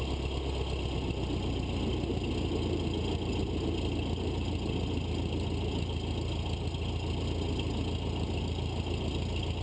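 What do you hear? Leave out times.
Cessna 152's four-cylinder Lycoming engine and propeller running steadily at taxi power, heard from just outside the fuselage under the wing.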